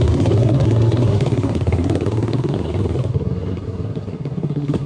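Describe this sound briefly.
Royal Enfield motorcycle engine idling steadily.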